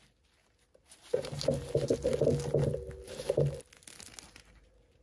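Crisp crust of a baked Tuscan schiacciata crackling and crunching as the flatbread is broken open by hand: a run of sharp cracks lasting about two seconds, then a few fainter crackles.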